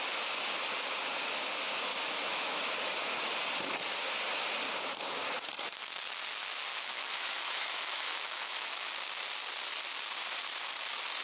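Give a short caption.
Li Ji 'Big Peacock' ground fountain firework hissing steadily as it sprays sparks.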